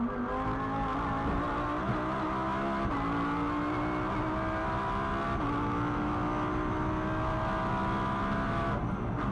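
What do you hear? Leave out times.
Lamborghini Huracán GT3's V10 engine at full throttle, heard from the cockpit, rising in pitch and stepping down at each upshift.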